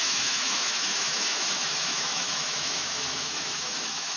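Water flash-boiling in a hot, oiled cast-iron skillet of rice, with a loud steam hiss and sizzle that slowly dies down.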